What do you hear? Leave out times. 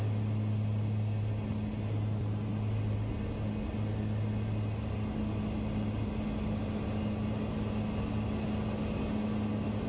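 Jet airliner's engines at takeoff power, heard from inside the passenger cabin during the takeoff run and climb-out. A loud, steady drone with a strong low hum over rumbling noise.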